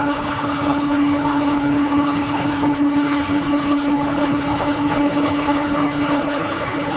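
Two diesel-electric locomotives hauling a coal train, their engines running with a steady hum over the rumble of the train.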